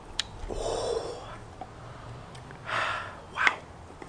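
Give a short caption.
A man drinking from a metal drink can: swallowing.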